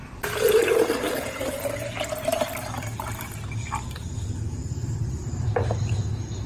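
Water being poured into a glass jar, the pitch rising as the jar fills. A short knock comes near the end.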